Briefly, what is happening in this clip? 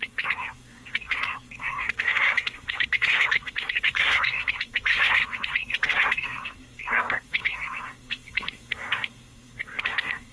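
Quail calling: bursts of short, quick notes repeated over and over with brief gaps between them. A steady low hum runs beneath.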